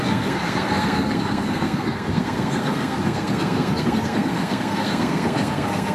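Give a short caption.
Komatsu crawler bulldozer working, its diesel engine running steadily under the clatter of its steel tracks, with a faint high-pitched squeal.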